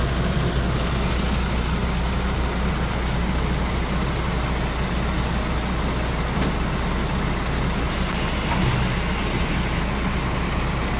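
Heavy diesel engine running steadily: an even, low rumble.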